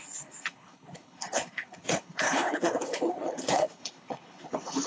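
Cardboard shipping box being slit open with a utility knife: the blade scratching through packing tape and cardboard, with a few sharp clicks and a longer scrape in the middle.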